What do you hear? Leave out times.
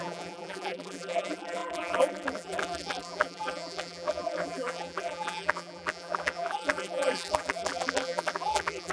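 Footballers shouting and cheering together in celebration close to the microphone.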